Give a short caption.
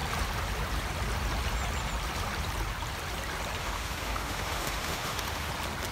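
A swollen, muddy stream flowing steadily.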